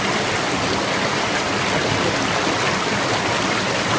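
Steady rush of a small rocky creek, water tumbling over boulders in small cascades and riffles.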